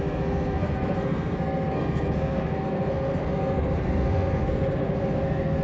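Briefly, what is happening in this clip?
Interior ride sound of a 1985 Mercedes-Benz O405 city bus: its diesel engine and drivetrain running under way.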